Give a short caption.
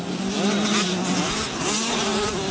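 Several 80cc two-stroke motocross bikes racing, their engines revving up and down in overlapping, constantly changing pitches as riders accelerate and shift around the track.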